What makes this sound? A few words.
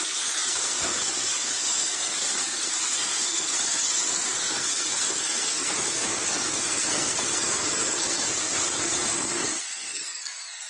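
circular saw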